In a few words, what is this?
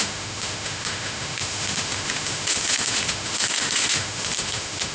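plastic bag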